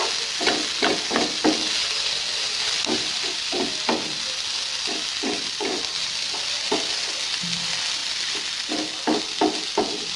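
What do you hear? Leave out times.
Chopped onion sizzling steadily in oil in a nonstick frying pan.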